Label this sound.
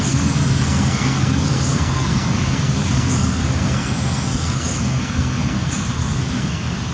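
vehicle engine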